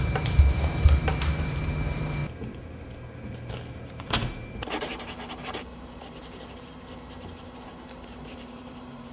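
A ballpoint pen scratching on paper as an envelope is written on by hand, with paper rustling and handling knocks on the table; the scratching is densest about four and a half to five and a half seconds in.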